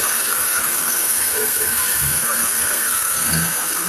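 Steady low hiss of room tone, with no distinct sound standing out.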